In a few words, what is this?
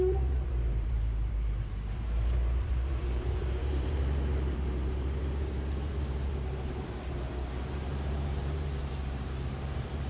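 truck engine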